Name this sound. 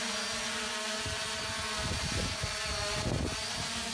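drone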